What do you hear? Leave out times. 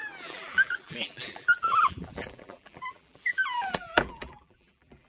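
Pomeranian dogs whining in a series of short high whines, each falling in pitch: distress at someone leaving the house.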